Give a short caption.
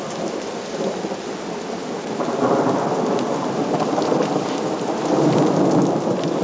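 Thunder from a nearby thunderstorm.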